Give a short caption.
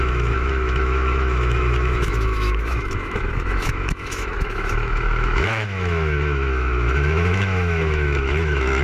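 Motocross bike engine heard from an on-board camera, its pitch climbing and dropping over and over with throttle and gear changes.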